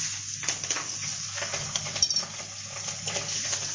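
Hot oil sizzling and crackling in an iron kadai as panch phoron spices and green chillies fry, with a spatula stirring and a few sharp clicks against the pan about halfway through.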